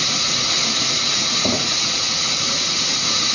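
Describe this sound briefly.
Large sawmill band saw cutting a mango log: a steady high-pitched whine over a hiss of the blade running through the wood.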